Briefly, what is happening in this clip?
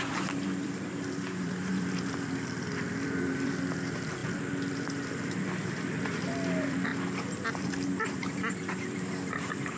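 A boar grunting.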